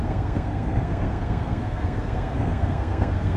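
Grove TM1500 hydraulic truck crane's diesel engine running as the crane drives slowly toward the listener: a steady low drone.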